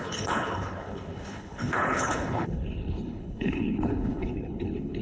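Table tennis ball struck by rubber-faced paddles and bouncing on the table in a rally: separate sharp pocks, the loudest about one and a half seconds in, with fainter taps in the later half.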